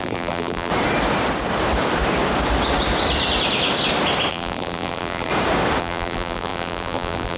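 Steady outdoor background noise with faint small-bird calls: a quick trill about three seconds in and a couple of short, high, thin falling chirps.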